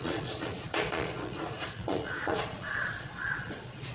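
Chalk writing on a chalkboard: sharp taps as the chalk strikes the board, with scratchy strokes between them. A few short calls sound in the background in the second half.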